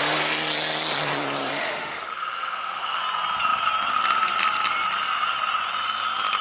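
Mitsubishi Lancer Evolution X rally car passing close at speed on gravel, its engine note falling as it goes by, with tyre noise. About two seconds in, the sound cuts abruptly to a quieter scene with a steady high whine.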